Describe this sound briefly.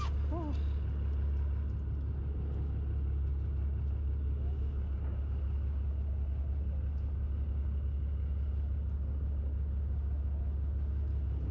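Boat engine running, a steady low rumble. A few light clicks and rattles of tackle being handled break in now and then.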